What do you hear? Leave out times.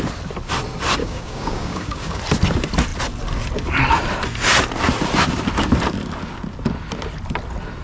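Irregular knocks, clicks and scrapes on a plastic sit-on-top fishing kayak as a person gets in and settles aboard at the water's edge.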